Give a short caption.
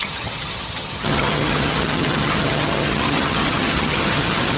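Rain falling on a lake's surface.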